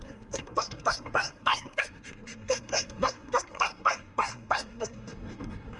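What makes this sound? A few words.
dog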